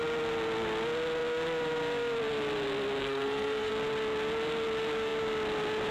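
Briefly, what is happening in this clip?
Brushless motors and propellers of a 250-size FPV racing quadcopter, heard from its onboard camera: a loud, steady whine over a rushing noise.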